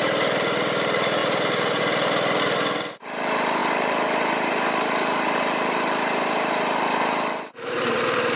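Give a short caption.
Workshop machinery running steadily, heard in several clips joined by abrupt cuts; the pitch of its hum changes from one clip to the next.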